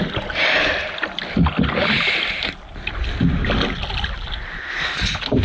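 Canoe being paddled: paddle strokes swish and drip water about every two seconds, with low thumps in between.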